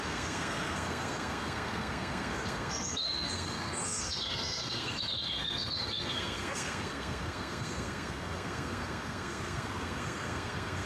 Isebek-Kanal, Kaiser-Friedrich-Ufer, Hamburg, Deutschland - canal ambience
Hamburg, Isebek-Kanal at Eimsbütteler Brücke, late morning in spring, ambience /w birds (Robin & others), waves of traffic from above, two paddlers
(Sony PCM D50, Primo EM272)